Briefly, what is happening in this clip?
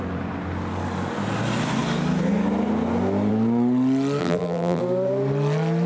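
Sports car engines.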